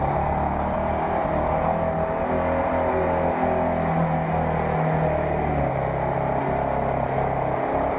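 UAZ-469 4x4's engine running steadily under load as it drives through a muddy field, its pitch dropping a little about halfway through.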